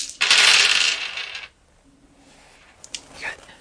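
A handful of small dice rolled and clattering onto a hard surface for a little over a second, then a few faint clicks as they settle or are handled.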